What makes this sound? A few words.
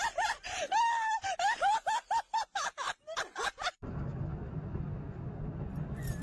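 voices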